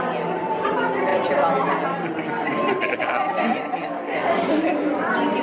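Chatter of several people talking at once, with no single voice standing out.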